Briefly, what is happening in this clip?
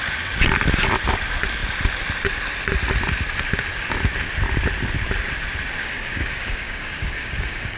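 Small mountain stream rushing and splashing down over rocks in a steady hiss, with a few short, dull bumps.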